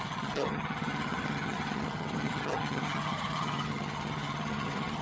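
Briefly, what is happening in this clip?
A small engine runs steadily throughout.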